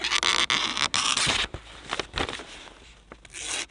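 SOG Camping Axe hatchet blade slicing through a sheet of paper, with paper rustling: a long rasping cut over the first second and a half, then shorter cuts. It is a paper test of the edge, which still cuts cleanly after chopping.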